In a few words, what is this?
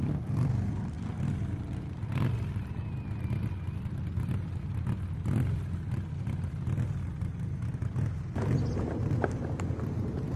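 motorbike engine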